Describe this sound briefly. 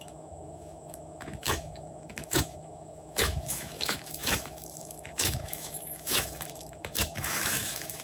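Glossy slime squeezed and pressed by hand, giving irregular sharp pops and clicks with a few short squelching stretches.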